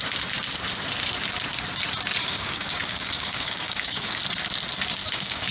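Steady rain falling: an even hiss with many fine drop ticks.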